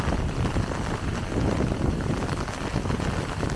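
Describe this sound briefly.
Heavy cyclone rain falling steadily, with gusts of wind rumbling on the microphone.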